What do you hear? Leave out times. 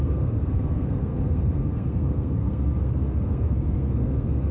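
Steady low rumble and hum inside an Airbus A320 cabin.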